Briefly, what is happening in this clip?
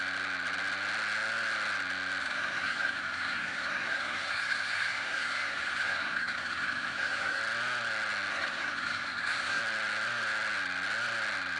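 T-Rex 600 RC helicopter's motor and drivetrain running steadily, heard very close up from its landing skid: a loud, constant whine with a lower engine note that wavers slightly in pitch.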